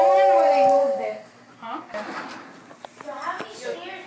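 A toy electric train's horn sounding a steady two-note chord that cuts off about a second in, with a voice rising and falling over it; then voices and a few light knocks.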